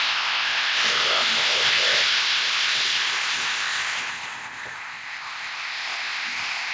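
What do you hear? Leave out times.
Model trains running on the layout's track.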